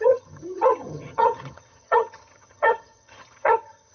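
A dog barking six times in a steady series, about one bark every 0.7 seconds. A lower, drawn-out growl-like rumble runs under the first three barks.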